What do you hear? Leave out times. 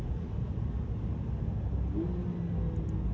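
Porsche 911 GTS engine heard from inside the cabin at speed on track.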